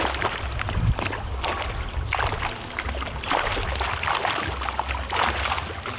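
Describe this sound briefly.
Pond water splashing and sloshing in irregular bursts as a seine net is hauled through it by people wading, over a steady low rumble.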